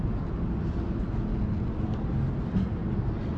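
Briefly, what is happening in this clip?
Steady low hum of a busy indoor market hall.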